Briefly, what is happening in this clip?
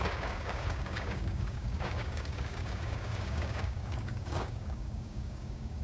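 Rustling and crinkling handling noise, irregular and on and off, as a bag of soil is handled and straw and soil are worked by hand around the base of potato plants in a straw-lined raised bed.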